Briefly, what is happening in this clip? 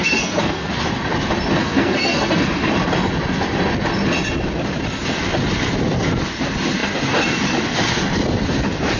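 Ferromex freight train of gondola cars rolling past close by: steel wheels rumbling on the rails and clattering over the rail joints in a constant run of clicks.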